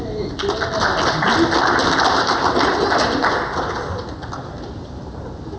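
Audience applause in a conference hall: a dense patter of hand claps that builds about half a second in, then thins out and dies away about four seconds in.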